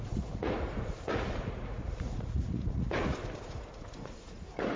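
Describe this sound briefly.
Fireworks going off.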